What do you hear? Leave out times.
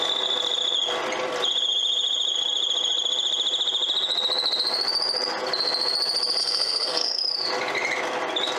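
Bench drill press running steadily while a large metal-cutting twist bit bores into a wooden block.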